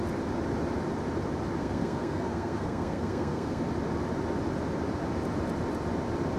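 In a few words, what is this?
diesel locomotive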